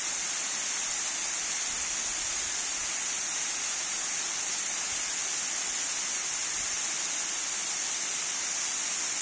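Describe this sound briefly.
Small waterfall: thin streams of water falling and spattering down a mossy rock face, making a steady, bright hiss.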